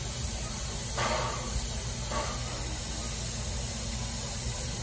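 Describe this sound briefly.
Steam locomotive standing at a station, steam hissing steadily.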